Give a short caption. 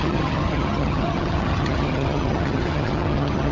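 Volkswagen Gol Trend's engine idling, a steady low rumble heard inside the cabin, with a few light clicks from the gear lever and interior being handled.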